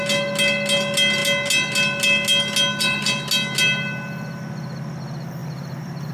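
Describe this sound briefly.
Railroad grade-crossing bell ringing in rapid, even strokes, warning of an approaching train.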